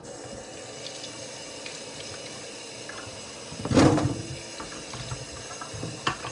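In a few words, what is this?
water tap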